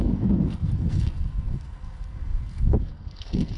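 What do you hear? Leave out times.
Heavy maple log being worked off a pickup's tailgate and levered over gravel with a cant hook: a series of loud wooden thuds and knocks.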